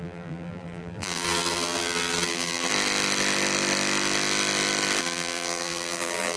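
Small electric gourd saw switched on about a second in and run steadily for about six seconds, cutting through the plywood holding tabs left by the CNC to free the end pieces; its pitch dips a little soon after it starts, then holds until it shuts off near the end.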